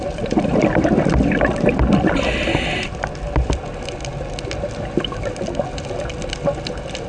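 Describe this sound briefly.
Scuba regulator breathing heard underwater.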